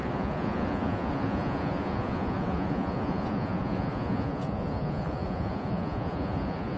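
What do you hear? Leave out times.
Steady, even hum of traffic from the elevated expressway overhead, with no distinct events.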